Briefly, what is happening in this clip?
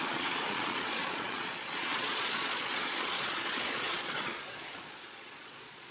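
Small waves washing in over a rocky, shallow shore.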